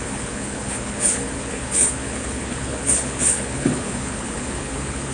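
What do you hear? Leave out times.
Aerosol spray-paint can fired in short bursts, about nine quick hisses in pairs and threes, sprayed close onto a paper tool held against the canvas.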